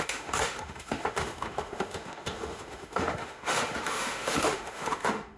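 A shaver's retail box being handled and opened: a run of clicks and taps with a sharp knock about half a second in, then rustling, sliding scrapes of the packaging from about three to four and a half seconds in.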